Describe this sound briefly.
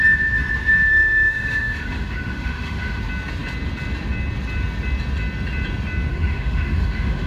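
Freight cars of a long BNSF manifest train rolling past.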